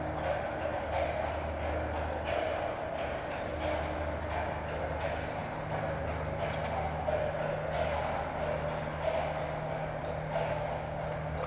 Tunnel at Paris, Francja - (376) BI Horses in a tunnel
Binaural recording of a horse patrol walking into a tunnel.
Sony PCM-D100, Soundman OKM
Île-de-France, France métropolitaine, France